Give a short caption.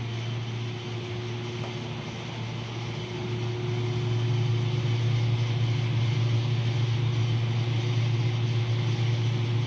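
Steady mechanical hum of a ship's walk-in cold room evaporator fan unit running, with a faint steady tone over a low drone.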